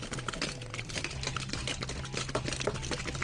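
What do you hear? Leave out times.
Small plastic toy-toilet container with water inside being shaken, a fast irregular clatter of clicks as its contents knock against the plastic while the green filling dissolves.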